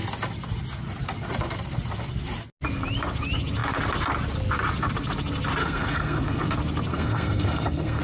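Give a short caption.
Split bamboo strips clicking, scraping and rustling as they are threaded and woven by hand into a fish-catching basket, in several takes separated by brief breaks.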